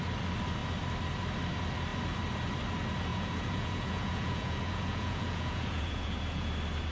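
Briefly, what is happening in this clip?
Steady drone of a DynAero MCR01 ultralight's piston engine and propeller, heard inside the cockpit.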